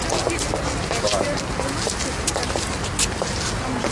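Footsteps of heeled boots and hard shoes on stone flagstone paving: a run of irregular, sharp clicks from two people walking, over a steady low rumble.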